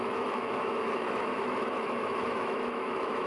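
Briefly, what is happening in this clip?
Bathroom exhaust fan running at a steady speed: an even whir with a constant hum that never changes.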